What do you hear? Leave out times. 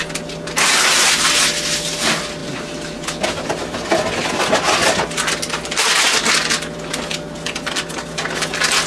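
Kitchen handling noises at the stove: a few knocks.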